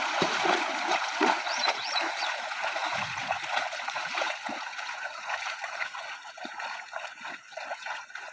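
Shallow river water rushing and splashing as calves wade through it, their legs churning the water in irregular splashes that grow fainter as they move away.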